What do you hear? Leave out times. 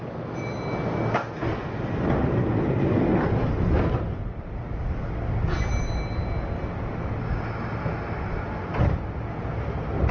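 Kintetsu 1233 series electric train heard on board, with its Hitachi GTO-thyristor VVVF inverter: a few short chimes and clunks while it stands.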